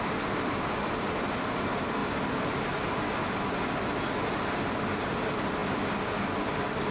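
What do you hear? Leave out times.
Steady machinery noise with a faint constant whine, from a dry-bulk loading station running while dolomite is loaded through a heavy-duty telescopic loading chute.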